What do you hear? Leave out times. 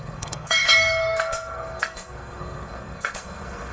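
Pneumatic staple gun running off an air compressor, driving staples into a motorcycle seat cover: a string of sharp snapping shots at irregular intervals, several in quick pairs.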